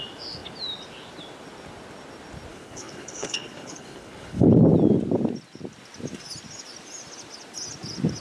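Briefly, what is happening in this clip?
Tree swallows calling in short bursts of high, falling chirps and twitters. Low rumbling gusts come and go between them and are the loudest sounds.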